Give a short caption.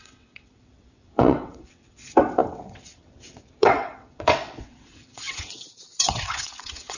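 Kitchen handling at a stainless steel mixing bowl of marinating spare ribs: soy sauce poured from a bottle, a handful of sharp clicks and knocks.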